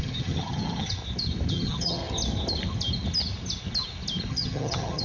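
A small songbird singing a run of quick, high notes that each slide downward, about three a second, starting about a second in, over a low irregular rumble.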